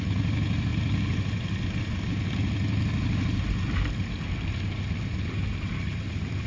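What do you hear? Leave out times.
Several motorcycle engines running steadily at low speed in a slow-moving column, heard close from a helmet camera on a moving motorcycle; a low, even drone with a few faint ticks.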